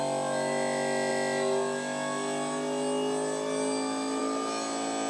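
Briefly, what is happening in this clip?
Home-built hydraulic power unit running on its first run with fluid: a VFD-driven electric motor turning the hydraulic pump, a steady machine whine made of several tones that drift slightly up and down in pitch.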